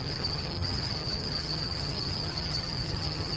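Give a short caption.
A steady high-pitched trill over a low, unevenly pulsing hum and a faint hiss.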